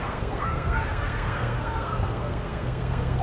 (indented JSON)
{
  "title": "berlin, weinbergspark, playground",
  "date": "2011-07-18 15:40:00",
  "description": "playground ambience, berlin, weinbergspark",
  "latitude": "52.53",
  "longitude": "13.40",
  "altitude": "54",
  "timezone": "Europe/Berlin"
}